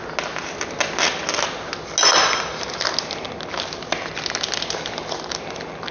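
Vacuum-sealed plastic steak packaging crinkling as it is cut open and handled, with one loud, sharp crackle of the plastic a little over one and a half seconds in.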